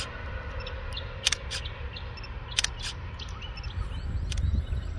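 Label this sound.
train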